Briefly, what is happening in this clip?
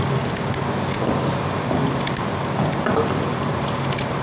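A small knife cutting pieces off a raw carrot held in the hand over a stainless steel pot, the pieces dropping into the pot.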